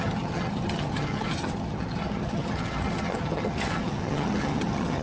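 Car cabin noise while driving: a steady low rumble of engine and tyres on the road, with a few faint clicks and rattles.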